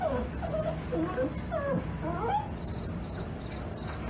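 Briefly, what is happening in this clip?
Small dogs whimpering and whining in short, falling cries, in two bouts.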